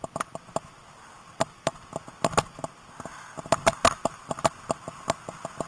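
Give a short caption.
Mountain bike clattering over rough, rutted ground, with dense irregular knocks and rattles, likely heard through the camera mount, over a steady whirring.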